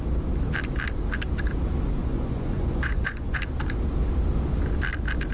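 Short runs of small sharp clicks, two to four at a time, about half a second in, in the middle and near the end, over a steady low hum.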